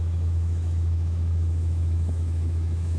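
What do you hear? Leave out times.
Diesel engine of a passenger train pulling away from a station.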